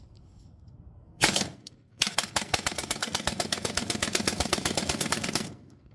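AK-47-pattern rifle fired in the open: a brief burst about a second in, then after a short pause a long rapid string of shots at about ten a second lasting some three and a half seconds.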